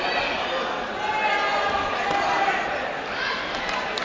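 Sports-hall ambience: several people talking in the hall, with a few dull thuds.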